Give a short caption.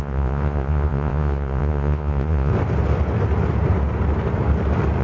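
Bugatti Type 35's engine running steadily at cruising speed, heard from on board the open car along with wind and road noise.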